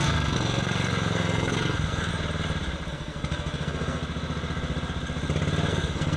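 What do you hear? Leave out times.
Murray riding lawn mower's engine running under load as it drives down a muddy trail.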